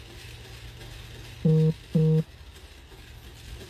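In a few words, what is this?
beep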